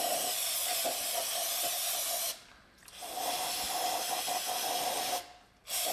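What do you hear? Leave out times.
Aerosol brake parts cleaner sprayed in four hissing blasts into a fuel filter sediment bowl, flushing out sediment and algae-like sludge.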